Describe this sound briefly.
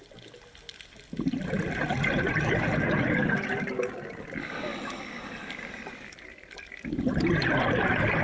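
Scuba diver breathing through a regulator underwater.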